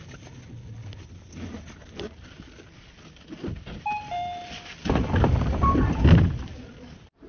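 Commuter train at a station stop: low rumble with scattered knocks and clunks, a few short chime-like tones about halfway through, then a louder rushing noise for about two seconds that cuts off suddenly near the end.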